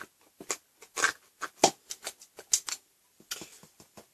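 A spoon stirring thick potato stew inside a foil meal pouch: irregular soft scrapes, clicks and crinkles of the pouch, a few every second.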